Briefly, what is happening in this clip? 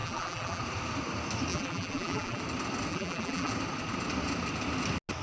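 Mobile crane's diesel engine running steadily under load while it lifts a boat in slings, with a low, even hum.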